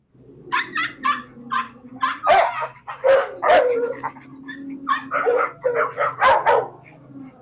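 Pit bull-type dogs barking and yipping in a rapid run of short calls starting about half a second in, with several louder barks in the middle and again near the end.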